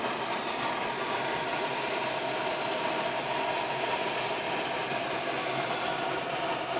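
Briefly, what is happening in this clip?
Steady rush of air over a glider's canopy and through its open cockpit vent in flight, with a faint steady whistle in it.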